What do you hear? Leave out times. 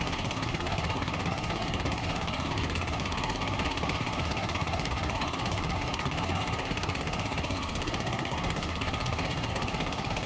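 Engine-powered rice thresher running loudly and steadily while threshing palay: a continuous engine and machine drone with no change in speed.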